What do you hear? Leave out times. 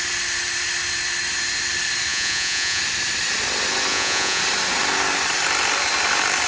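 Cordless drill running continuously with a metal bit boring into a hard drive's platter.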